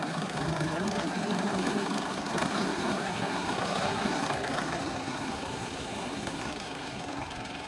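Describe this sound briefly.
Diesel tractor engine running hard, its pitch rising and falling as it revs.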